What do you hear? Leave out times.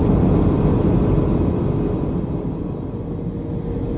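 Jet airliner cabin noise at a window seat on approach: the steady rumble of the engines and rushing airflow, with a steady engine hum.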